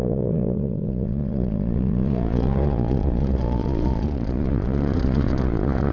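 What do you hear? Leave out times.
Jet boat engine running at speed over a steady rushing noise.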